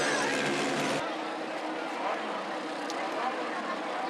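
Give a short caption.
A field of midget race cars running together on a dirt oval: many small engines revving and droning at once, their pitches wavering up and down as the cars circulate.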